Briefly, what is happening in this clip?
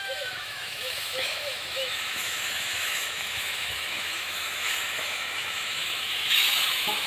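Curry gravy bubbling and sizzling steadily in a kadai over a wood fire.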